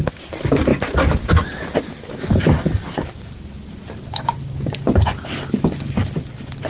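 Vizsla dog panting, excited to be taken for a walk, with scattered light clicks and taps and a short lull midway.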